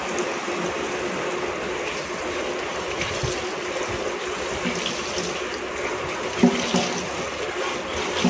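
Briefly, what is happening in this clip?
Tap water running steadily from a pull-out spray faucet into a stainless steel sink while a kitchen cloth is rinsed and squeezed under the stream.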